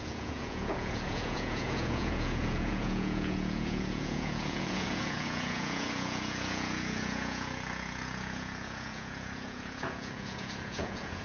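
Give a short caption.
An engine running, swelling and fading in pitch and loudness, with a few single sharp knocks of a cleaver on a wooden chopping block.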